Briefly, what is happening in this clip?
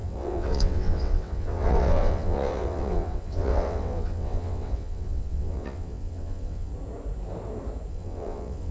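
Earthquake simulator room shaking.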